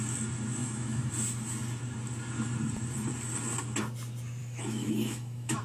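Dead air on a live news broadcast: a steady low hum under faint background noise, broken by a few short clicks in the second half.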